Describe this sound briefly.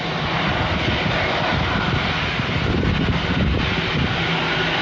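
Jet engines of an Aer Lingus Airbus on the runway: a steady rushing noise that grows slowly louder.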